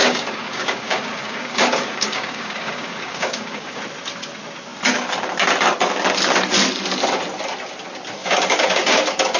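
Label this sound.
toy machine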